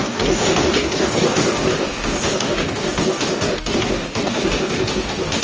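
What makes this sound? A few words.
gunfire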